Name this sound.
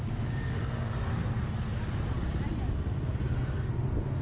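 vehicle traffic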